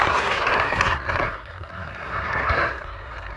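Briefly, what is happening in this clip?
Rushing wind and road noise from a moving car, the wind buffeting the microphone.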